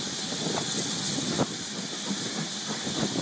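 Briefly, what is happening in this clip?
Steam locomotive standing close by, hissing steadily as steam escapes.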